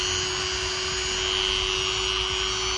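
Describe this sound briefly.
Modern mini grinder (electric rotary tool) running with no load, its motor whine rising in pitch and getting louder in a few steps as the speed dial is turned up from 1 to 3.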